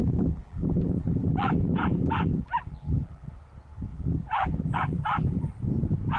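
A dog barking in quick runs of short barks: four, then three, then two.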